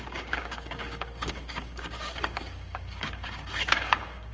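Handling noise of airbrush hoses and their fittings being fed through holes in a plastic tool box: rubbing and scraping with scattered light knocks and clicks, and a denser run of clicks about four seconds in.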